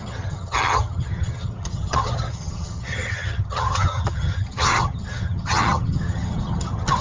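A man breathing hard through burpees: short, forceful exhales about once a second, with a few sharp taps of hands landing on a rubber mat.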